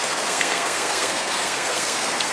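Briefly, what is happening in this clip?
Steady rain falling, a faint even patter with the odd single louder drop.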